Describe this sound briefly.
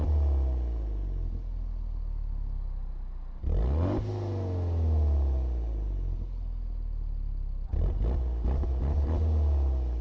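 Peugeot 308 GTi's 1.6-litre turbocharged four-cylinder, with its centre resonator removed and straight-piped, revved while stationary and heard at the exhaust.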